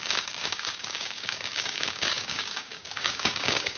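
Small plastic bags of diamond-painting drills crinkling and rustling as they are handled and opened, a dense run of irregular crackles.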